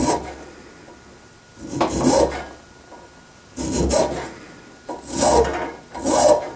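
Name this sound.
hand file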